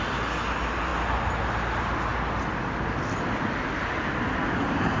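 Steady, even hiss of distant road traffic with a low rumble beneath.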